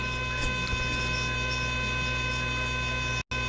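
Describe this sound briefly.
Steady electrical mains hum with several constant whining tones over a low hiss.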